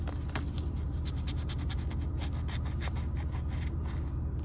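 A coin scraping the coating off an instant lottery scratch-off ticket: a quick run of short rasping strokes. A low, steady hum runs underneath.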